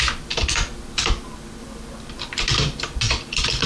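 Typing on a computer keyboard: a few scattered keystrokes in the first second and a half, a short pause, then a quick run of keystrokes about three seconds in.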